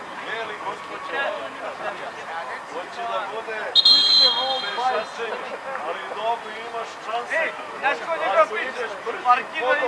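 Players' voices calling out across the pitch, with one short referee's whistle blast about four seconds in, the loudest sound here.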